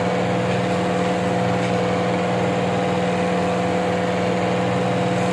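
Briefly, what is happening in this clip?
Steady electrical hum with a faint hiss underneath: room tone.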